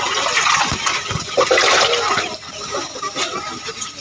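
Water sloshing and splashing in an aluminium bucket as hands wash cut taro (arbi) leaves and stalks, loudest about two seconds in.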